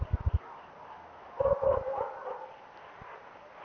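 A dog barking faintly in the distance, two or three short barks about one and a half seconds in. A few soft low thumps come just before, at the start.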